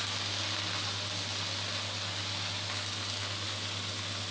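Mussel pancake frying in shallow oil in a wok, a steady sizzle as its second side browns, over a low steady hum.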